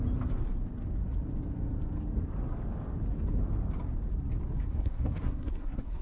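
2017 Ford Raptor's twin-turbo V6 running under varying throttle while driving off-road, heard from inside the cab, its note rising and falling. Scattered knocks and rattles from the truck jolting over rough, muddy ground.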